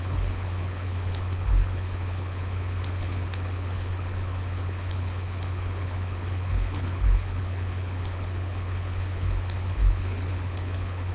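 Computer mouse button clicking about a dozen times at irregular intervals while cloning over a photo, with a few soft low thumps and a steady low hum underneath.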